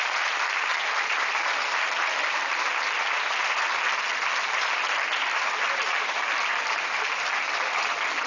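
Audience applauding: steady, dense clapping that holds without a break.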